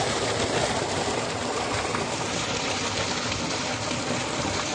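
Irrigation pump's water gushing out of a large outlet pipe in a steady, loud rush.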